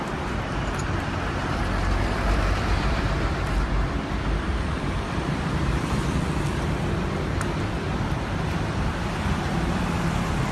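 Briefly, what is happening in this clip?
Steady engine rumble, with a dozen or so short sharp clicks scattered through it.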